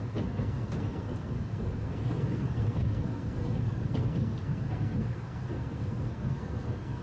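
Running noise inside a limited-express train car: a steady low rumble of the train moving along the rails, with a few faint clicks.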